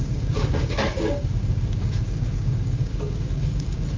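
Steady frying sizzle with the low rumble of a lit gas burner at a street-food burger griddle, and a short burst of clatter about a second in.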